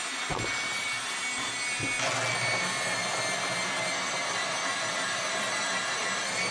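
An Afmat automatic electric pencil sharpener runs with a steady motor whine while its blade shaves the soft, waxy lead of a pencil it feeds in by itself. A click about half a second in starts it, and the cutting grows louder around two seconds in. It breaks off briefly near the end, then runs on.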